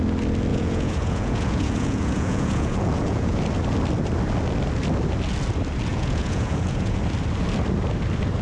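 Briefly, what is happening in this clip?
KTM 1090 Adventure R's parallel-twin engine running under way.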